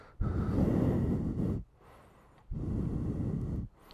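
A man's heavy breathing close to a body-worn microphone: two long, noisy exhales, each a little over a second, with a short pause between them.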